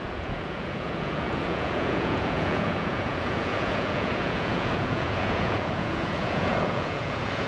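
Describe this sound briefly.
Jet engines of an Airbus A320 airliner on low final approach, a steady loud rush of engine noise as it passes close overhead.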